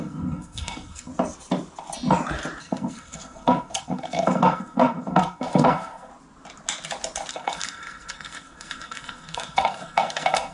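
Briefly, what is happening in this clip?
Small screwdriver working the screws of a circuit board's screw terminal block while wires and the board are handled: irregular light clicks, taps and scrapes with a few soft knocks.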